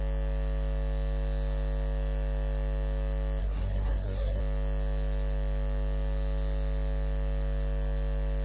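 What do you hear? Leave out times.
Steady low electrical mains hum, a buzz with many even overtones, on the soundtrack.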